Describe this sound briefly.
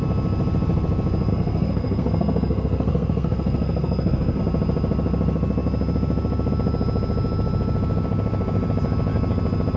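Robinson R66 turbine helicopter in level flight, heard from inside the cabin: a loud, steady rotor and engine drone with thin, steady high-pitched whines above it.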